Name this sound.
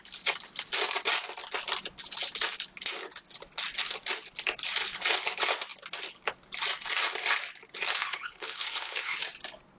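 foil wrapper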